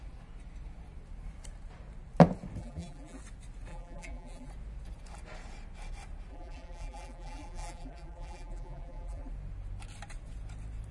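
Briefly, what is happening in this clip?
Hand work on a power tiller's recoil starter.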